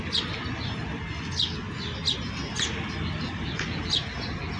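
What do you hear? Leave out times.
Sparrows chirping.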